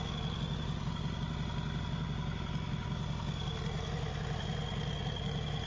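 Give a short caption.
A motorcycle engine running steadily at idle, loud and close, with a thin steady high whine over it.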